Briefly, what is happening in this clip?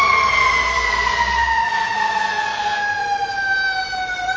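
Emergency vehicle siren wailing.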